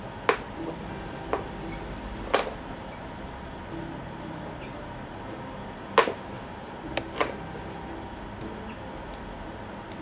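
End-cutting nippers biting through and pulling out the outsole stitching along the welt of a Goodyear-welted leather-soled shoe: about half a dozen sharp clicks, spaced irregularly.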